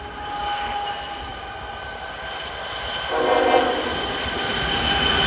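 Air horn of an approaching Union Pacific GE Evolution-series locomotive on a loaded coal train, sounding a long, steady multi-note chord that grows fuller about three and a half seconds in. Underneath, the rumble of the locomotive and train gets louder as it nears.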